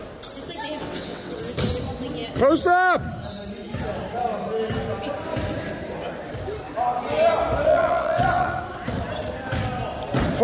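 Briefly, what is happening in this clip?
Basketball game on a hardwood gym floor: a ball being dribbled.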